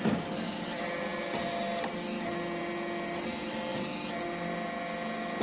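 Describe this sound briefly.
Hydraulic power unit of an XB315 aluminium-chip briquetting press running: a steady motor-and-pump hum and whine whose tones shift in steps, with a few sharp knocks.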